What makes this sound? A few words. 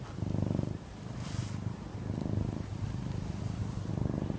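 cat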